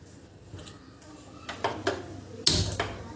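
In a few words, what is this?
pouring water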